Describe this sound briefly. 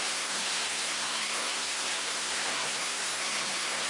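Recorded rain sounds: a steady, even hiss of rainfall.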